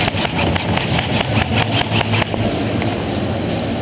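Quick, even clatter of running footsteps and jostling gear heard through a body-worn action camera, about six or seven knocks a second, stopping about two and a half seconds in; a low steady hum underneath.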